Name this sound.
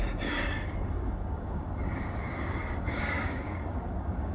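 breathing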